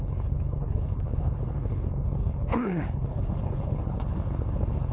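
Suzuki GSX-S1000's inline-four engine with a Firetong Willy Made exhaust, idling steadily. About three seconds in, a brief louder sound slides down in pitch.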